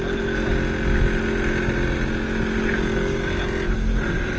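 Outboard motor running steadily at cruising speed, with water rushing and splashing past the small aluminium hull.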